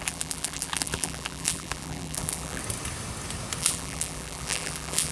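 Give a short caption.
Wood campfire burning, crackling with many small sharp pops over a steady faint hiss.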